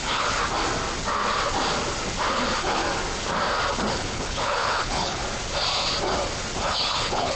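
A person blowing up a giant balloon by mouth: quick breaths drawn in and puffs of air blown into the balloon's neck, over and over.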